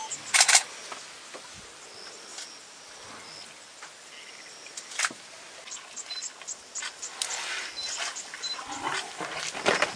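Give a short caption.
Water splashing and trickling in scattered bursts as an African elephant works a muddy puddle with its trunk.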